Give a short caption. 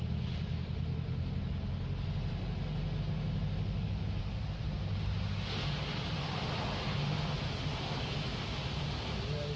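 Heard from inside the cab: a vehicle's engine running steadily while heavy rain beats on the windscreen and water sprays up from the wheels driving through flood water.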